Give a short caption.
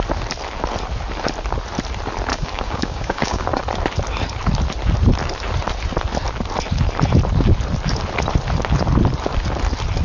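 A horse's hooves clip-clopping along a dirt trail in an uneven run of steps, over a low rumble of wind on the microphone.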